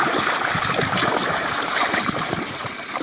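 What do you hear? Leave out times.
Water splashing and sloshing as children kick and paddle in a small inflatable pool, with brief children's voices now and then.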